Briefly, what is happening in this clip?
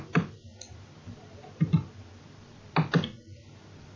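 A dozen or so sharp clicks, many in quick pairs, spaced unevenly, like the clicks of a computer mouse or similar small device.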